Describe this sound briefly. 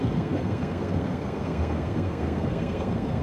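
Steady rushing of running water, like a stream.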